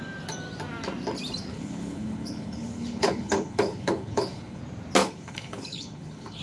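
Sharp plastic taps from a Blast Box toy game: a run of about six quick knocks about halfway through, then one louder knock near the end.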